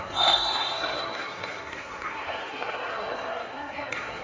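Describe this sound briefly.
A handball bouncing on the indoor court floor during play, with indistinct shouting voices of players and spectators throughout.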